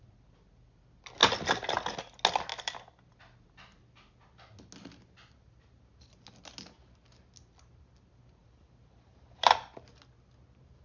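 Eyebrow pencil being sharpened in a small handheld sharpener: a run of scratchy rasping strokes, then scattered small clicks and rustles of handling. A short sharp clatter near the end.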